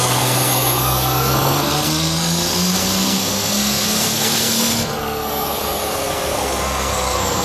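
Dodge Ram's Cummins turbo-diesel inline-six making a full-throttle dyno pull: the engine note climbs steadily in pitch with a rising turbo whistle. A little past halfway it drops off and winds down, the whistle falling away.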